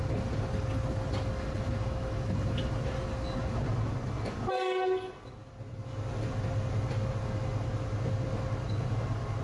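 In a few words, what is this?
diesel locomotive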